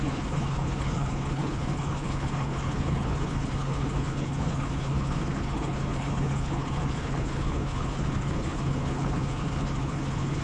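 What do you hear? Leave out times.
Helicopter in flight: a steady, unchanging drone of engine and rotor, with a strong low hum under a wide hiss.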